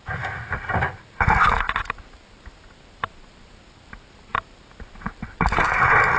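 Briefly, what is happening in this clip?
Hard plastic wall panels of a Walt Disney World Polynesian Resort monorail playset being handled during teardown: irregular scrapes, clacks and rattles as the pieces are lifted, moved and set down, with short silent gaps between them.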